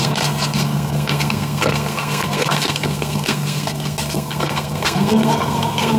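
Sheet of card being folded and creased by hand: scattered light crackles and taps of paper handling, over a low steady hum. A faint steady tone comes in near the end.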